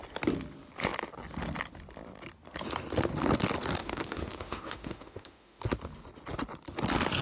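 Thin clear plastic packaging bag crinkling and rustling in the hands in irregular crackles as a foam squishy toy is handled with it.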